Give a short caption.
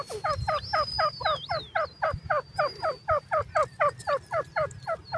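Grey francolin calling.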